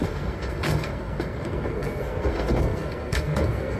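A tall cabinet door in a camper van's kitchen being handled and opened: a few sharp clicks and knocks from its latch and panel, the loudest a little before three seconds in, over steady background noise.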